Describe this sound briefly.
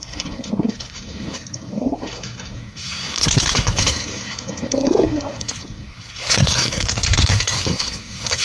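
Domestic pigeons cooing over and over, with several loud flurries of wing flapping.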